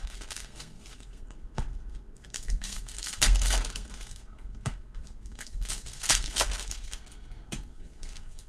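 Foil trading-card pack wrappers crinkling in irregular bursts as packs are torn open and the cards are pulled out and handled.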